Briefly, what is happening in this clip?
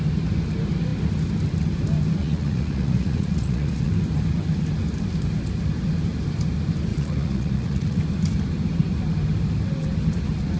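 Airbus A380 cabin noise in flight: a steady low rumble with a constant hum from the engines and airflow.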